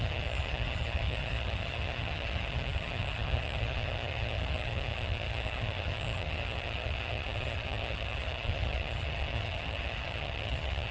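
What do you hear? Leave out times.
Jet airliner in Lion Air livery on its takeoff roll, its twin engines at takeoff power making a steady roar that slowly fades as it accelerates away down the runway.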